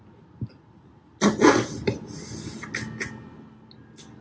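Eating seafood boil by hand: a loud slurp about one and a half seconds in, then quieter wet mouth sounds with scattered lip smacks and clicks.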